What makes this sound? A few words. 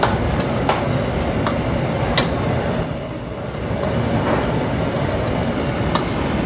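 machine noise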